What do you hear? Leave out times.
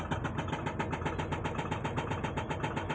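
Excavator-mounted hydraulic breaker hammering rock with rapid, even blows over the excavator's engine running.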